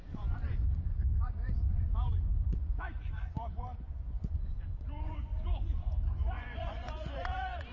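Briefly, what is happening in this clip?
Footballs being kicked in a passing drill.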